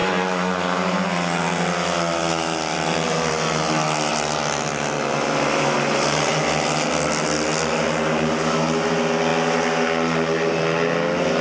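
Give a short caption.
Speedway motorcycles' single-cylinder engines racing, their pitch rising and falling over and over as the riders rev through the bends and past the camera.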